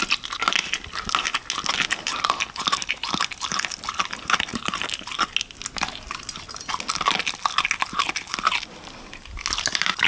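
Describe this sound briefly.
Siberian husky chewing and crunching raw chicken from a stainless steel bowl, a steady run of irregular wet crunches and bites.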